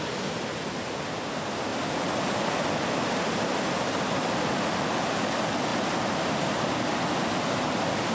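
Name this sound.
floodwater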